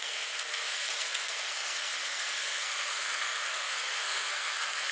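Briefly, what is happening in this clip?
Bandai B-Train Shorty E231 series model train, fitted with a motor unit, running along N-gauge track. It makes a steady running hiss from its small motor and wheels.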